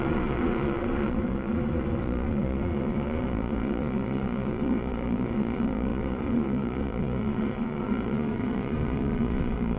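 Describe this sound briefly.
Electric motor and pusher propeller of a Multiplex Easystar RC model plane, heard from its onboard camera.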